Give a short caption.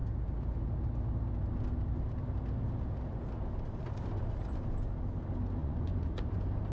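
Steady low engine and road drone inside the cab of a MAN lorry cruising at motorway speed.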